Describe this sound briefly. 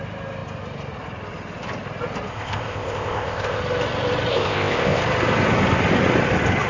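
John Deere 5310 tractor's three-cylinder diesel engine running steadily while grading soil.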